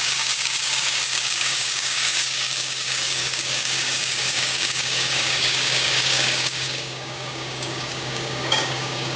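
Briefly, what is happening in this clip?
Chicken slices, garlic and shrimp sizzling in hot oil in a wok, with a spatula tossing them.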